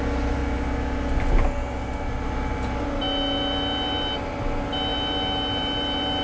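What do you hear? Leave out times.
Cat 315 excavator running as the bucket digs.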